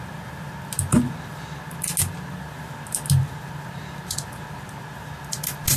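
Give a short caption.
Small Lego-compatible plastic bricks clicking and snapping as they are pressed together by hand.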